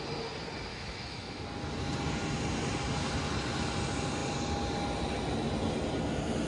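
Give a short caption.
Jet airliner noise on an airport apron.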